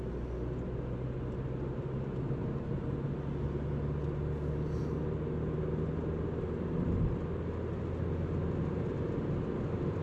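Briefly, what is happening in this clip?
Motor vehicle engine running steadily.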